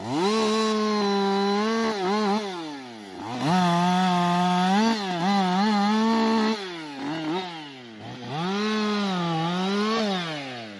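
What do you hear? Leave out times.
Husqvarna 560XP II single-cylinder two-stroke chainsaw running at full throttle, sawing wood. The revs drop and pick up again many times as the throttle is let off and squeezed.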